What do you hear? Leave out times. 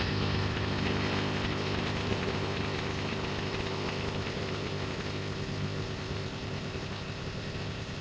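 Ford 8N's four-cylinder flathead engine running steadily as the tractor drives off at low speed.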